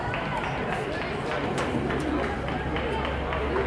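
Indistinct voices of many people talking in a large, echoing indoor sports hall, with a few short sharp clicks among them.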